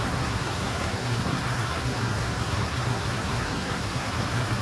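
Artificial indoor rock waterfall, two small cascades splashing steadily into a pool, over a low steady hum.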